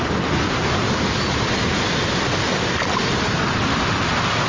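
Steady rush of flowing river water around a wading angler, with wind on the microphone.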